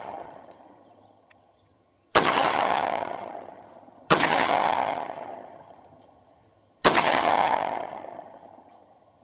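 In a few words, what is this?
pistol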